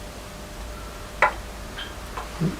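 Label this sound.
crankcase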